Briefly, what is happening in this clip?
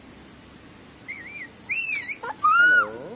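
Pet lories whistling in a cage: a run of short, wavering whistled notes with sharp high chirps between them.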